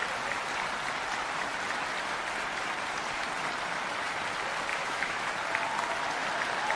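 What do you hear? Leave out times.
Concert audience applauding steadily, with a few faint voices or whistles from the crowd over the clapping.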